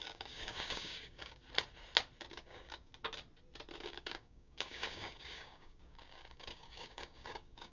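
Scissors cutting through a sheet of printer paper: a run of snipping and paper rustle, with a few sharper clicks as the blades close.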